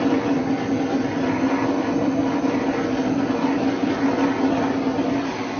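Handheld blowtorch flame hissing steadily with a low hum, played over wet acrylic paint; it cuts off suddenly near the end.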